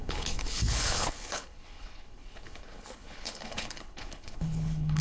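Handling noises on a portable record player and record: a short loud rustle and scrape about a second in, then small clicks and knocks as it is worked. A low steady hum starts near the end.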